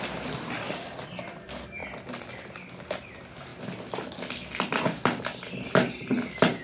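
Scissors snipping through the plastic wrapping of a parcel, with the plastic rustling. The snips are sharp clicks that come more often and louder in the second half, the loudest just before the end.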